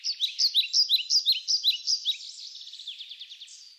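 Songbirds singing: a quick run of high, down-slurred chirps, several a second, easing into a softer, faster trill in the second half.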